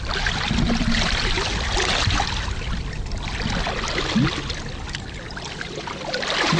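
Water splashing as a hooked sturgeon is grabbed by hand at the side of the boat and hauled out of the river. There are heavier splashes about half a second in and again near the end, as the fish comes up out of the water.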